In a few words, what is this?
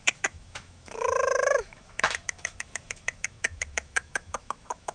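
animal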